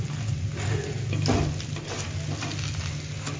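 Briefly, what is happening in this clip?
A dosa sizzling in oil on a hot dosa pan while a metal spoon scrapes red chutney across it in repeated strokes, over a steady low hum.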